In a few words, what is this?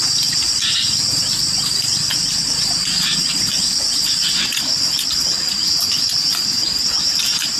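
insects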